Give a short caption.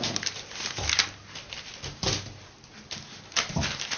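Parson Russell Terrier puppies playing.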